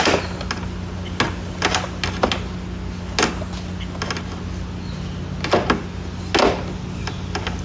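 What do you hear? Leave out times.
Irregular clicks and taps of a hand tool working screws into a motorcycle's plastic body panel, over a steady low hum.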